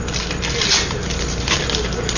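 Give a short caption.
Foil wrappers of trading card packs being torn open and crinkled, in scattered bursts of short crackling sounds, with cards being handled in between.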